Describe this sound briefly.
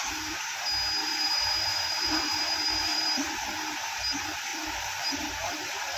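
KNC 91 automatic key cutting machine's motors running as its probe traces a key held in the clamp: a steady whir with a thin high whine that comes and goes.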